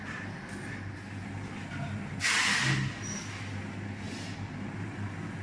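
Double cone powder mixer running, its drive giving a steady low hum as the stainless steel cone turns. A loud burst of hiss comes about two seconds in, and a short thump near the end.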